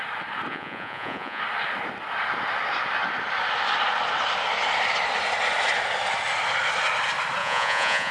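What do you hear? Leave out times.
Boeing 737-800's CFM56 turbofan engines during a landing.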